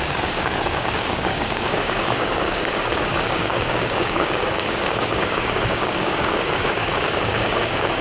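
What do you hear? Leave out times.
Chickens simmering in sauce in a wok over a wood fire: a steady bubbling, spitting hiss.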